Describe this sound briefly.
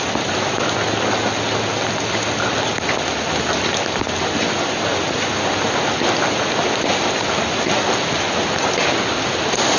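Steady rain falling on forest leaves.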